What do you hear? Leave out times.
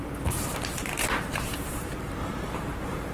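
Plastic Lego bricks being handled and pressed together on a tabletop.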